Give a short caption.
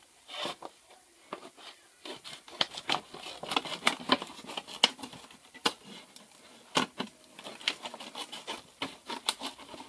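Thin plastic water bottle crackling and crinkling as it is handled and cut through with scissors.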